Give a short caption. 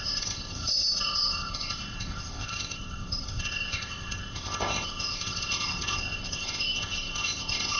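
Glassware trembling and ringing: many thin, sustained chiming tones with occasional sharp clinks.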